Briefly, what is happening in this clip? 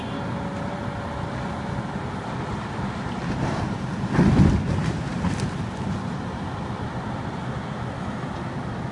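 Hidromek 370 hydraulic excavator's diesel engine running steadily under load as its bucket pushes against a marble block.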